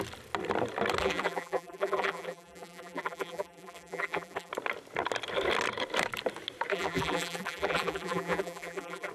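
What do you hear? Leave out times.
Water sloshing and churning around a camera held just under the surface, with swimmers splashing, coming in irregular surges and broken by sharp clicks and knocks.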